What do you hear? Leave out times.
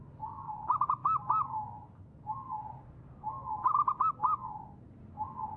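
Zebra dove (perkutut) cooing.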